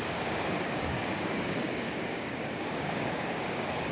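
Lake waves washing onto the shore, a steady rushing.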